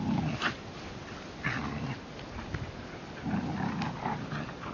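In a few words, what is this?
dog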